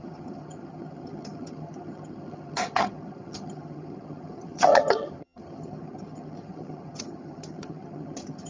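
Light clicks and clinks from a kitchen knife and dough strips being handled on a stone board: a couple of soft clicks about three seconds in and a louder ringing clink about five seconds in, as metal or glass bangles touch the stone.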